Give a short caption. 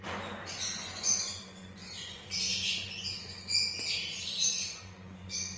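Lovebirds chirping and squawking in quick, high-pitched calls.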